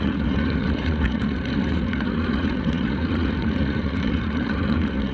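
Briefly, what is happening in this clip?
Wind buffeting the microphone of a handlebar-mounted camera on a moving road bike: a loud, steady rumble that barely changes.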